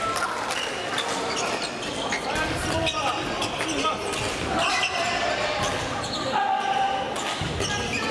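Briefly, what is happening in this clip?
Badminton play in a busy sports hall: sharp racket-on-shuttlecock hits and players' footsteps on the court floor, repeated through the whole stretch, over a steady background of many voices echoing in the hall.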